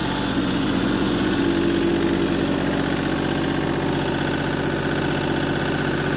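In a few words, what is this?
tractor engine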